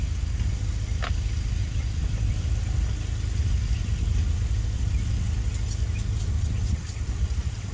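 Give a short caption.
A steady low engine drone, typical of a lawn mower running at a distance.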